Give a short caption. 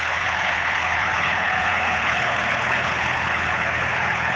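Massey Ferguson 260 turbo tractor engine running steadily under load while it pulls a rotary tiller through the soil.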